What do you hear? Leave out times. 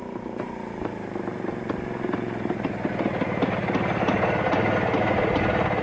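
Motorcycle engine running as the bike rides up close, growing steadily louder with a rapid firing beat.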